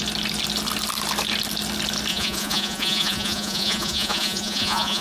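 Food deep-frying in hot oil in a saucepan on a gas stove: a steady crackle and sizzle with scattered small pops.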